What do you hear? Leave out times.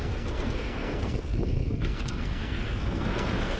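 Wind rushing over the microphone, with a mountain bike's tyres on loose dirt and gravel and the bike rattling and clicking on a fast downhill run.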